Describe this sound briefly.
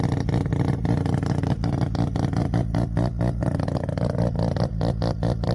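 Mazda RX-7 FD's twin-turbo two-rotor rotary engine running with a rapid, uneven pulsing, its revs swelling and easing back a few times.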